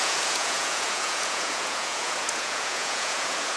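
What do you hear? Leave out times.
Turbulent river water of a tidal bore rushing and churning past a rocky bank: a steady rushing noise that eases slightly over the stretch.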